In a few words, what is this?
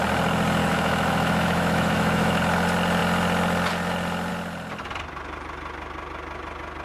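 electric motor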